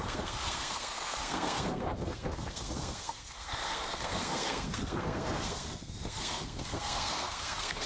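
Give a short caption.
Wind buffeting the microphone at skiing speed, mixed with skis scraping and hissing through soft, chopped spring snow.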